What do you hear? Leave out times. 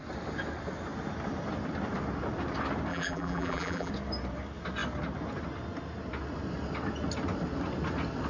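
Caterpillar hydraulic excavator running, its diesel engine and hydraulics working steadily.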